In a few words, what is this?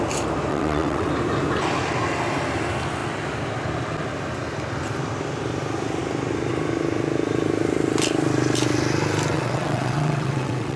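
road traffic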